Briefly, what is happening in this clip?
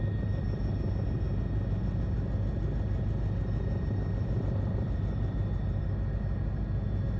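Helicopter in flight, heard from inside the cabin: a loud, steady drone of engine and rotor with a strong low hum and a few steady high-pitched whines.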